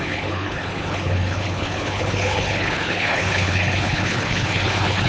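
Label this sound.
fire engine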